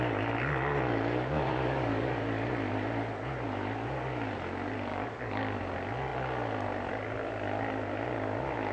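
Dirt bike engine revving hard while climbing a steep hill, its pitch rising and falling over and over with the throttle.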